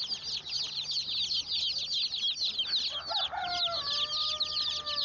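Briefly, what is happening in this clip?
Newly hatched chicks peeping in a dense, continuous chorus of rapid, high, overlapping chirps.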